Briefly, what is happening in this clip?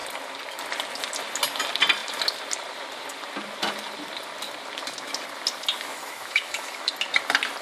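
Mutton keema kebabs deep-frying in hot oil in a steel pan.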